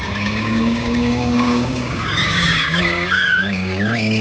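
Drift car's engine held high in the revs while its rear tyres skid and squeal through a smoky slide. The revs sag about two seconds in and climb again, and the tyre squeal is loudest in the second half.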